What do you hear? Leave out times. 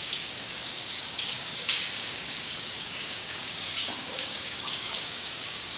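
A large colony of cave bats chittering: a dense, steady crackle of high squeaks and clicks, with a few sharper clicks standing out.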